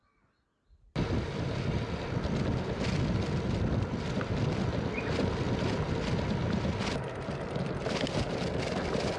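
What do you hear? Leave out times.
Wind rushing over the microphone of a camera mounted on a moving bicycle, with road rumble and occasional sharp clicks and rattles.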